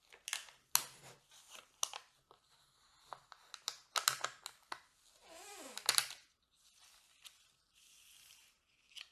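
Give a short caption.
A foil lid is peeled off a plastic yogurt cup by gloved hands, crinkling and crackling in short bursts.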